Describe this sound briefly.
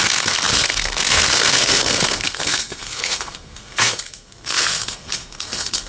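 Crinkling and rustling handling noise as a sports bag is unpacked and handled, with many irregular small clicks.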